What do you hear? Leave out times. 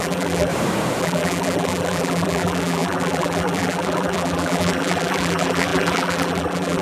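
Floodwater of a swollen, muddy river rushing past in a steady, unbroken wash of noise.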